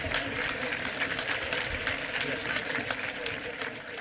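Audience applauding, many hands clapping unevenly, starting to die away near the end.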